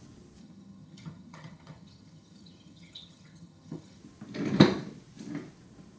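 A few light knocks and clatters of objects being handled, with one louder, half-second clatter about four and a half seconds in.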